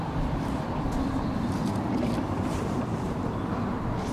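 Moderus low-floor tram at a stop with its doors open: a steady hum and hiss from the tram, with a single clunk about halfway through.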